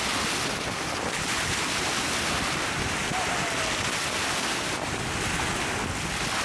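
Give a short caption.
Steady wind noise on the microphone over small waves breaking on the shore, with dogs splashing through the shallow water.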